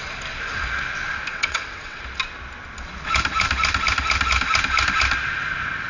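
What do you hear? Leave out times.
Airsoft guns firing in an indoor arena: a few scattered shots.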